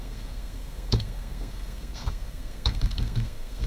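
Computer keyboard keys being tapped: a single click about a second in, then a quick run of several clicks around three seconds in, over a low steady hum.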